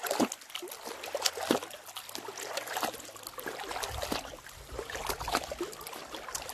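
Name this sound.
water waves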